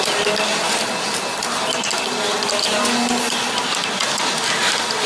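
Irregular light clicks and taps as a screwdriver and hands handle a washing machine's control board in its plastic housing.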